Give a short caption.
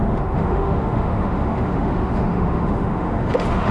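The Jaguar XKR's 5.0-litre supercharged V8, heard from inside the cabin while the car is driven.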